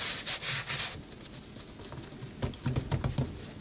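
Hands rubbing, pressing and patting croissant dough on a floured wooden cutting board: a soft brushing rub at first, then a few light pats near the end.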